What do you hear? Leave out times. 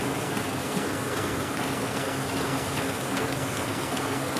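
NWFD-350 automatic high-speed square-bottom paper bag machine running at production speed: a loud, steady mechanical clatter and hum.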